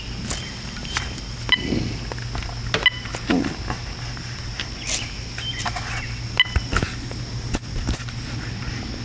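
Two cats crunching dry kibble from a paper plate: scattered small crunches and clicks, with a few sharper ones.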